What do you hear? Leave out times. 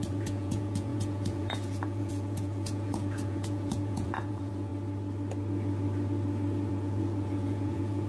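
Stone mortar and pestle pounding sliced red chillies.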